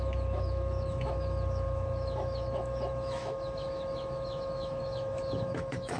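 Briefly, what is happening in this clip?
Rapid high chirping of birds, each note sliding down in pitch, over a steady hum.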